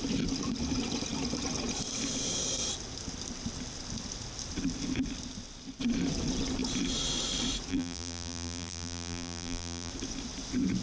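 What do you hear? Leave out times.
A scuba diver breathing through a regulator underwater.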